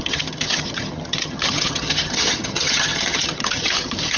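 Small clear plastic zip bags of round diamond-painting drills crinkling as they are handled, in a run of irregular crackles.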